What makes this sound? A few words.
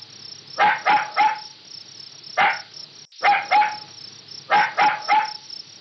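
dog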